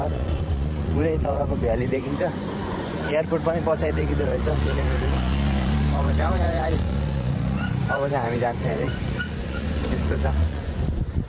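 A man talking in short stretches over a loud, steady low rumble that carries on under the speech and fades just after the end.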